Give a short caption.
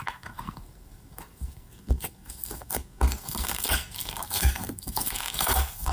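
Homemade slime being peeled out of plastic trays and squeezed by hand.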